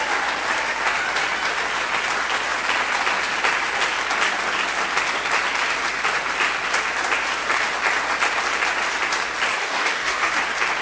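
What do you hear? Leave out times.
Audience applauding steadily, a dense patter of many hands clapping.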